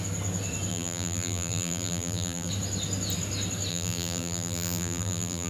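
A steady high insect trill over a low steady hum, with a run of short high chirps, about four a second, through the middle.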